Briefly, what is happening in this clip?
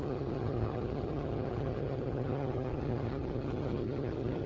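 Suzuki underbone motorcycle's small single-cylinder engine running steadily at road speed, with heavy wind rushing over the microphone.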